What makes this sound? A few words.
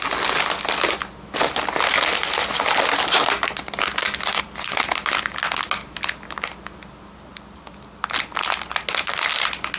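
plastic wrapper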